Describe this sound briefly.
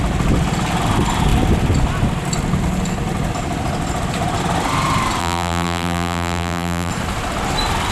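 Motorcycle engine running while riding slowly through congested traffic, other vehicles' engines around it. The engine pitch rises and falls with the throttle.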